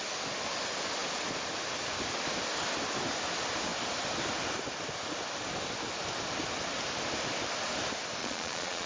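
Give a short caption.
Steady rushing of sea surf and shallow water washing over a reef, an even hiss with no distinct breaks.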